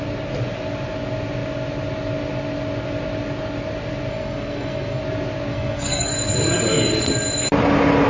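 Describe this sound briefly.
Seydelmann K 204 bowl cutter running: a steady mechanical hum with a constant tone.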